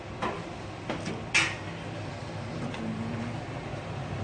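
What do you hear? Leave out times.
Cookware clatter: metal pans and utensils knocking against a stainless steel soup pot as browned meatballs are tipped in. Scattered single knocks.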